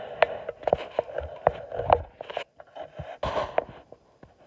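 Handling noise from a camera being tilted and repositioned on a tripod close to the microphone: a string of irregular clicks, knocks and rubbing over a steady hum.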